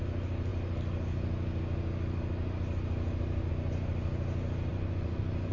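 Generator engine running steadily, a low, even drone.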